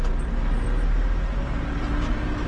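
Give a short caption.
New Holland 4030 tractor running and driving, heard from inside its cab.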